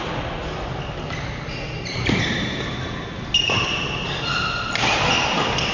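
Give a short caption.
Badminton rally.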